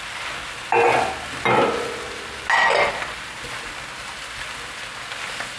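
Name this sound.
frying pan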